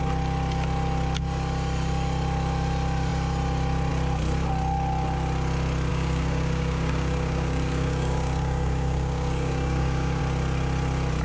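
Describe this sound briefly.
Gas engine of a County Line hydraulic log splitter running steadily while the ram works.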